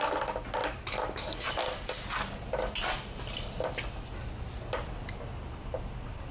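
Screwdriver and pliers clinking and scraping against a metal hose clamp on the oil cooler's coolant hose, in irregular sharp taps as the clamp is worked loose. A steady low hum runs underneath.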